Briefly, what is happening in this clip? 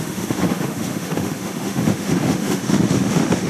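Wind buffeting the microphone: an unsteady, gusty low rumble that surges and drops.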